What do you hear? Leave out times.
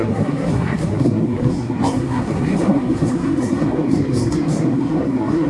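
Intercity train running at speed, heard from inside behind the driver's cab: a steady rumble of wheels on rail with scattered sharp clicks as the wheels pass over the track.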